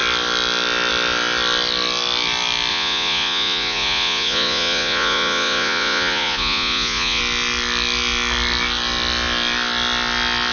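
Red electric dog-grooming clippers fitted with a number 7 blade, running steadily as they shave a dog's legs: a continuous motor hum holding one pitch.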